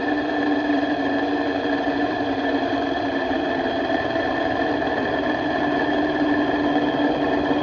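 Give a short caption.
The electric drive motor of a Myford ML7 lathe running steadily with no load, a hum with a whining, rough edge from its motor bearings, which the owner suspects have seen better days.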